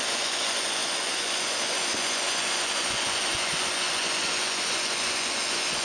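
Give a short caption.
High-velocity pet dryer blowing a strong, steady rush of air into an Old English Sheepdog's long coat, with a faint motor hum underneath.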